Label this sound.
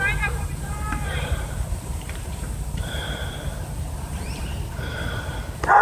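dog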